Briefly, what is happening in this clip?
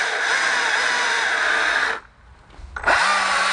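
Stihl MSA 220 battery chainsaw cutting through a log: a steady high electric-motor whine, its pitch dipping and wavering as the chain bites into the wood.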